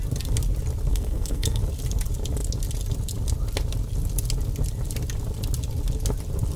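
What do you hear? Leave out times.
A fire crackling: many small, irregular pops and snaps over a steady low rumble.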